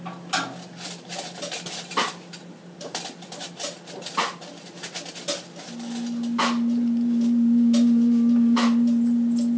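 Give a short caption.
Glasses, dishes and cutlery clinking in sharp scattered clicks over a low steady hum.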